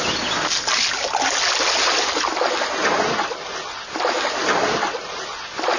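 Water washing and lapping, swelling and fading every second or two.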